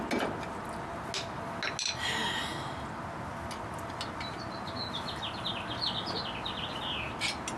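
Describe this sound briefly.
Hand-tool work on a Jeep Wrangler JK's shock mount.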